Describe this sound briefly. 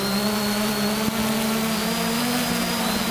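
Quadcopter drone's electric motors and propellers humming steadily, as heard from its onboard camera, the pitch wavering slightly as it holds and turns.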